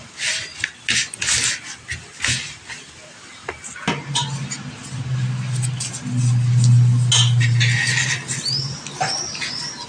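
Hands kneading soft bread dough in a bowl: irregular sticky squelches and pats. About three and a half seconds in, a low steady hum takes over for several seconds, and a few short high chirps come near the end.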